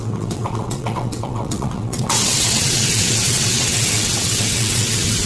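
Pump-pressurised continuous-spray water bottle: a few soft clicks as the pump is pressed to build pressure. About two seconds in, a steady hiss starts as a constant fine mist sprays onto hair.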